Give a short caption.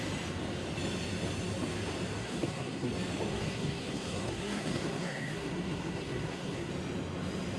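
Double-stack intermodal container freight train rolling past: a steady rumble of steel wheels on rail.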